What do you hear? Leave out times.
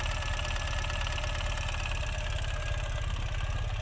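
Ural Gear Up's air-cooled boxer twin engine idling in neutral.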